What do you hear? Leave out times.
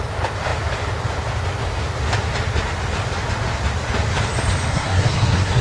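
Steam locomotive running tender-first with its passenger train as it approaches.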